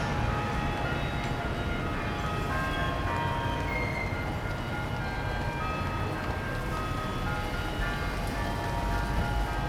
Rapallo, in front of train station - piazza ambience
a man watering a a flower bed in front of the station. heavy traffic at the road crossing. bells in the distance are played manually by a man in the church tower.